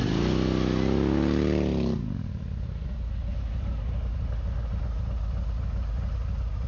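Harley-Davidson motorcycle V-twin engine revving, its pitch rising and falling, for nearly three seconds. The sound then switches suddenly to a steady low rumble of the bike under way.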